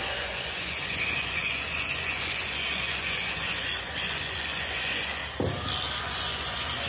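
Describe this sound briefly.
Handheld angle grinder grinding the steel flange of a heavy-duty truck wheel hub: a continuous high-pitched grinding that swells and eases as the disc is pressed onto the metal.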